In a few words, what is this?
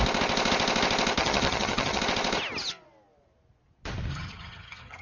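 machine gun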